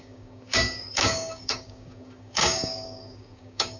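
Dial drum mechanism of a vintage Rohde & Schwarz UBM tunable indicating amplifier being turned by hand: about half a dozen sharp clicks at uneven intervals, each with a brief metallic ring.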